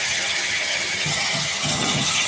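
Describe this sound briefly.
Raw pieces frying in hot oil and spice paste in an aluminium wok.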